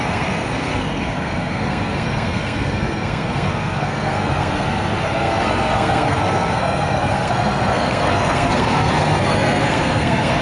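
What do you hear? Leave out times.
Diesel lorry engines running as articulated lorries drive slowly round a roundabout close by.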